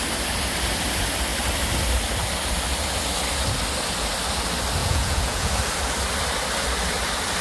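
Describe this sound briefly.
River water rushing and splashing over rocks and small cascades, a steady noise throughout.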